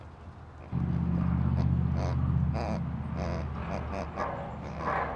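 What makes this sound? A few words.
puppy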